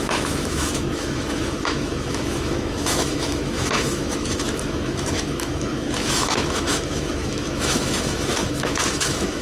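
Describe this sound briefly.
Stiff paper being handled.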